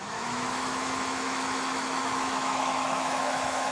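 Handheld hair dryer switched on and running: a steady blowing rush with a steady hum, rising briefly in pitch as the motor spins up at the start.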